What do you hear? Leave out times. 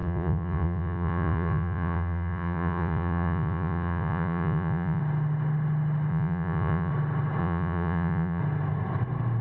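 Ford TW-25 tractor's six-cylinder turbo diesel engine running steadily, heard close beside the engine block.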